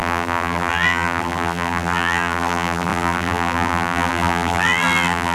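Domestic cat meowing three times: two short meows about a half and one and a half seconds in, and a longer, louder one near the end.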